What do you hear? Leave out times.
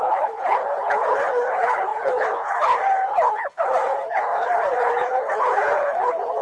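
Hunting hounds baying and howling without pause at a mountain lion held at bay, several voices overlapping.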